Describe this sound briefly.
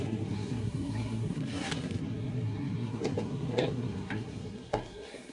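Steady low rumble of wind on the microphone, with light clicks, knocks and foil crinkles as foil-wrapped ribs are handled on the pellet grill's metal grates.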